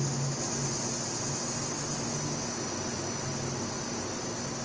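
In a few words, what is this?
engine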